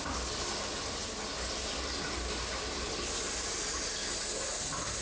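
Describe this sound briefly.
A steady hiss with a few faint knocks.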